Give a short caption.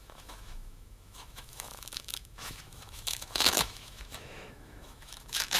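Hook-and-loop strap of a fabric knee support being peeled open.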